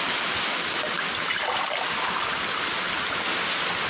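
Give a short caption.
Steady rushing of a small stream running close by.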